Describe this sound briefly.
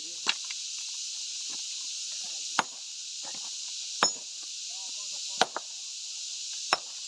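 Hand-swung hammer striking a large block of dark stone to split it: about twenty sharp, irregularly spaced blows, over a steady high hiss.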